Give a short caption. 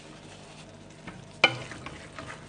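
Wooden spatula stirring chicken and spinach frying in a metal pan, with a steady low sizzle and scraping. A few sharp knocks of the spatula against the pan.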